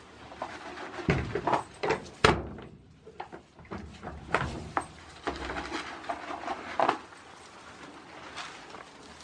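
Goats moving about a wooden pen: irregular knocks and thumps on wood, the loudest about two seconds in, with lighter clicks and rustling between.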